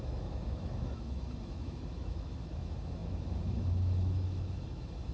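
Low, steady rumble of a car heard from inside the cabin, with a low hum that swells briefly about three and a half seconds in.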